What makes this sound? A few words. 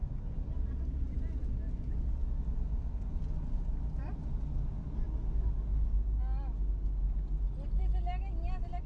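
car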